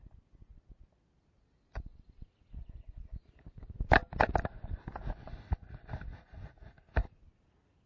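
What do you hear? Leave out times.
Clunks, knocks and rattles of oars and gear in a wooden rowboat, coming in short bursts with silent gaps between.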